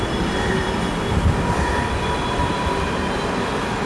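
Steady rumbling background noise with a faint high hum running through it.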